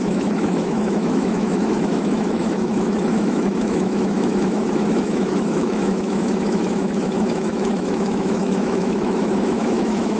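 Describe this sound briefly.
Motorcycle engine running steadily while riding, with wind on the microphone.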